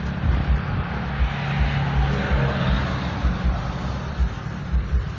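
A steady engine hum from passing traffic, strongest about one and a half to two and a half seconds in, over wind rumbling on the phone's microphone.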